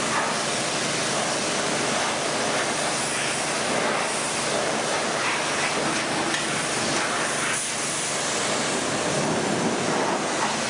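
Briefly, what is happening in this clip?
Pressure washer jet spraying water against a steel machine frame and the wet concrete floor: a loud, steady hiss and spatter as concrete buildup is rinsed off.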